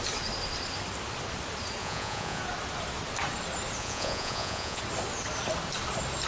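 Outdoor ambience: a steady low background noise with scattered short high chirps and a few sharp clicks.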